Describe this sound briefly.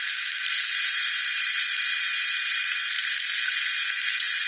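500-grit sandpaper rubbed by hand over the aluminium side cover of a Suzuki GS850 engine, a steady scratchy hiss, sanding out deep scratches before polishing.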